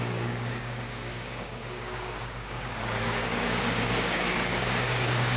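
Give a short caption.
Steady motor drone with a strong low hum.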